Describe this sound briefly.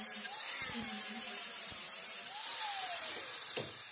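Angle grinder with a sanding disc running against the wooden blade of a cricket bat, the motor's pitch dipping and recovering as the disc bears on the wood.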